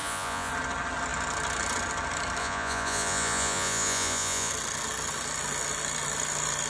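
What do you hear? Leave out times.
Sandpaper rubbing against the inside of a wooden bowl spinning on a wood lathe.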